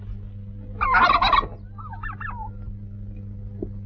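Domestic turkey gobbling: a loud, rapid warbling gobble about a second in, then a shorter, quieter one, over a faint steady low hum.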